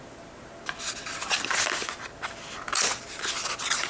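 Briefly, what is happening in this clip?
Thin cardboard box and paper packaging of a skincare product handled and opened: rustling and crinkling with a few sharp snaps.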